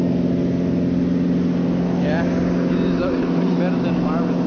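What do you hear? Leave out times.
An engine running steadily at a constant speed throughout, with faint voices over it.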